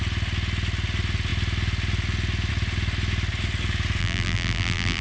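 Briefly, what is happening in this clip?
BMW R1200GS Adventure's boxer twin on its stock exhaust, starting and settling into a steady idle.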